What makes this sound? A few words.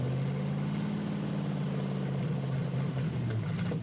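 car engine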